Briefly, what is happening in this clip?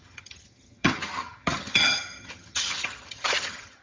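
Hands rubbing dry seasoning into a chunk of raw beef, heard as irregular rustling, scraping strokes.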